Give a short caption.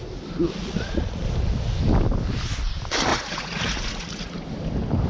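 Wind buffeting a body-worn action-camera microphone: a steady low rumble.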